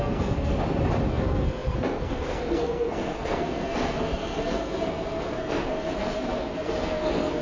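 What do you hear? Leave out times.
R188 subway train pulling into an underground station: a loud continuous rumble of wheels on rail with occasional clacks.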